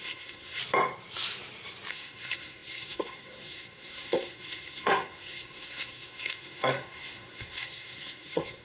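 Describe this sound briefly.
Wooden rolling pin rolling scallion pancake dough flat on a floured wooden board.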